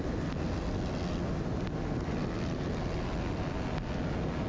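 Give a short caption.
Beta 300 RR two-stroke enduro motorcycle running at speed on sand, heard through heavy wind buffeting on the onboard camera's microphone. The loud, steady wind noise largely buries the engine.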